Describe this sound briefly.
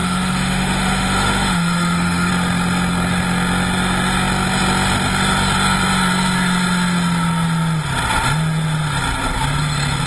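Buell 1125R's 1125 cc V-twin running hard at track speed, with wind rush. The engine note rises and falls with the throttle.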